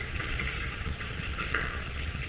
Houtrustweg, Den Haag - hydrophone rec inside a drain
Mic/Recorder: Aquarian H2A / Fostex FR-2LE
The Hague, The Netherlands, 1 May 2009